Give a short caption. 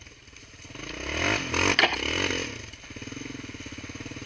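Small off-road vehicle engine revving up and down over and over as it rides a rough dirt trail.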